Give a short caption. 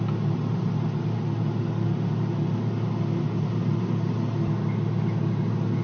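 A steady mechanical hum with a faint high whine, unchanging throughout, while a wok of black chicken adobo cooks down on the stove.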